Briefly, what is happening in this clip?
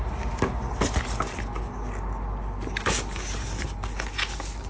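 Paper tearing and rustling as the iPad's documentation packet is unwrapped and its paper leaflets and sticker sheet are handled, with many small crisp clicks.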